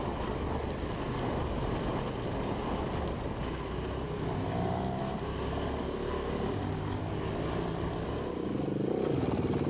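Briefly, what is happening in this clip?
Yamaha Ténéré 700's parallel-twin engine running as the bike rides a rough dirt track.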